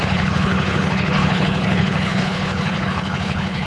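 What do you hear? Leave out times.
A tugboat's diesel engine running with a steady low, rhythmic throb.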